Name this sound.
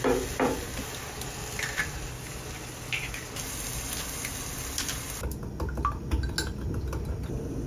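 rain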